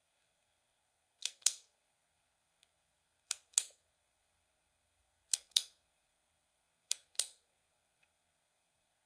Sound effects > Objects / House appliances
A pen clicking slowly. Pens. Clicks. A bored student. An annoying office coworker. A focused doctor. Anything you want! You're welcome! :) Recorded on Zoom H6 and Rode Audio Technica Shotgun Mic.
doctor, home, office, papers, pen, pens, school, students